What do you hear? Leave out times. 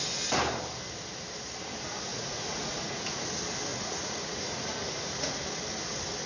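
Metal hand tools scraping and knocking on a stainless-steel refrigerator tank over a steady background hiss.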